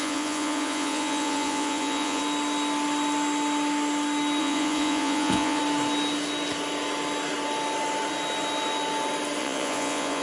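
Ecovacs Deebot T8 Power robot vacuum running: its suction fan gives a steady whirring hum with a high whine while it drives across a wooden floor, with one light knock about halfway through.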